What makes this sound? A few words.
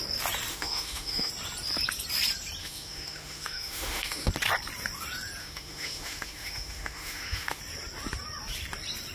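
insects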